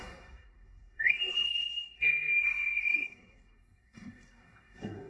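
Someone whistling two held notes: a quick upward slide into a high note, then a note a little lower.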